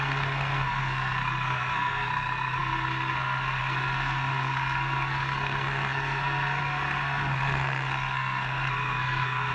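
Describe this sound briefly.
Motorcycle engine running at steady road speed, its note rising and falling a few times, under heavy wind and tyre noise.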